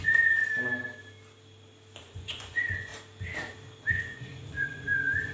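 A person whistling a slow tune: a long clear high note near the start, then a string of shorter notes, some sliding up at the end, with a few faint knocks from handling.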